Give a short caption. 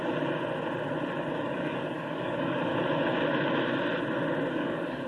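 Ocean surf breaking on a rocky, pebbly shore.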